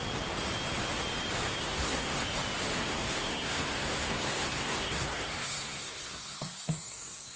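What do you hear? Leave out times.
Electric drill running steadily as it grates dried coconut flesh: a high motor whine over a coarse grinding noise.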